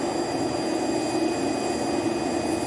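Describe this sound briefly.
A 1325 CNC cutting machine runs steadily while its router spindle cuts a PVC sheet: a continuous whirring roar with a thin high whine over it and a few faint ticks.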